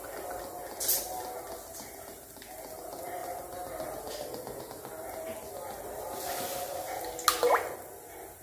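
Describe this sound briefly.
Cooking oil poured from a plastic bottle into an empty black iron kadai: a thin stream of oil trickling and dripping into the pan. A few light knocks.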